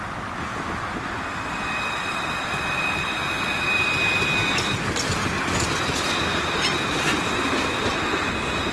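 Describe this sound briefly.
Alstom Citadis low-floor tram passing close by on a curve, its wheels and running gear rumbling louder as it nears.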